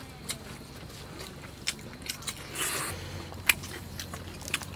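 People eating: chewing, with chopsticks and spoons clicking and scraping against plates and a griddle pan in scattered short clicks.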